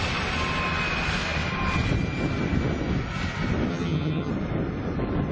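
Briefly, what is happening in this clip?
Jet airliner's engines running on after the aircraft has gone off the runway into the dirt, a high whine slowly falling in pitch as they wind down over a steady rushing noise.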